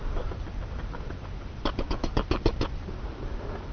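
Footsteps and rustling in dry leaf litter and brush, with a quick run of sharp crackles a little past halfway, over a steady low rumble.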